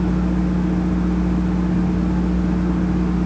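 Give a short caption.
Steady low hum over a faint even hiss, unchanging throughout.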